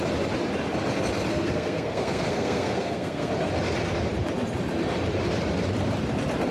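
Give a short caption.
Freight cars of a mixed freight train rolling past close by: a loud, steady rumble of steel wheels on rail, with repeated clickety-clack from the wheels.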